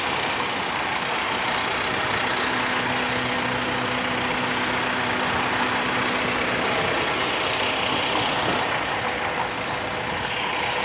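Flatbed tow truck's engine running at a steady idle.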